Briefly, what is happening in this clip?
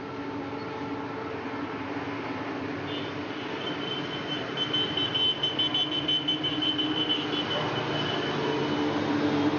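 Diesel locomotives of an EMD WDG4D and WDG4 pair running under load at the head of a loaded freight train, growing steadily louder as they approach.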